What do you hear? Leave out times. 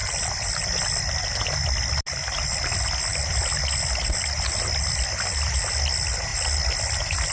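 Night insects trilling steadily in long pulsing phrases, over a continuous patter of small splashes and gulps from a crowd of fish at the water's surface, with a low rumble underneath.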